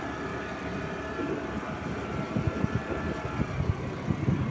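Motor scooter engine running steadily while riding, with irregular low thumps in the second half.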